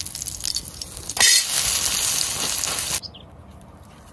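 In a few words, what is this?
frying food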